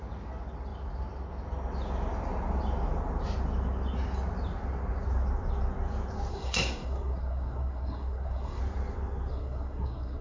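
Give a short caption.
Hand-held mosaic tile nippers cutting small tiles.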